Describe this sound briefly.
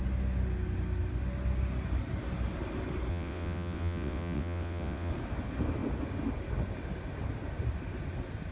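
Outboard motor of a small open boat running steadily, its pitch shifting slightly now and then, with wind rumbling on the microphone.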